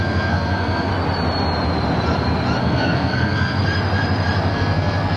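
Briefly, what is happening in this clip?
Southern Pacific diesel locomotive running at low speed on yard track: a steady low engine hum under a thin, wavering high squeal of steel wheels on rail.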